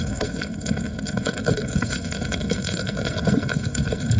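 Water sprinkled from a plastic bottle onto snails and dry grass: faint spattering and small ticks of drops, with one sharp click about half a second in.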